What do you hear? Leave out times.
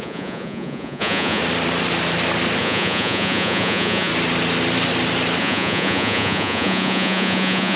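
Sea-Doo GTX 170 personal watercraft's three-cylinder engine running slowly.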